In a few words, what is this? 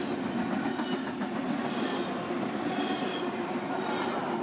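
freight train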